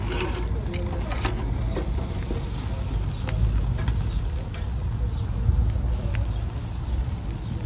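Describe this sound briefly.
Milkfish sizzling on a charcoal grill, with a steady hiss and scattered sharp crackles and pops. Its fat drips onto the hot coals and flares up, scorching the fish.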